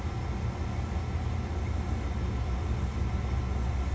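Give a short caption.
Chizu Express HOT3500 diesel railcar under way, heard from inside the car.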